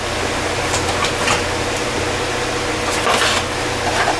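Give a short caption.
Hand tools and parts being picked up and set down on a workbench.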